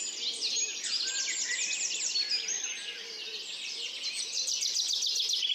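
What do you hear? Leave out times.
Woodland birdsong: several birds chirping and trilling continuously.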